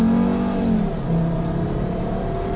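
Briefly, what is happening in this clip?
Volkswagen inline-five engine heard from inside the cabin, pulling hard under acceleration. Its pitch climbs and falls back at each upshift, with the warbling note often called a 'baby V10'.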